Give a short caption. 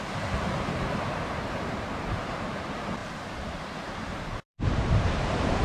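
Ocean surf breaking and washing over rocks at the foot of sea cliffs, a steady rushing noise.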